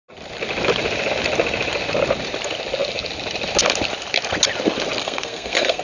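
Silence for about half a second, then footsteps and rustling of leaves and undergrowth as a person moves quickly through woodland. Sharp clicks cut through about three and a half, four and a half and five and a half seconds in.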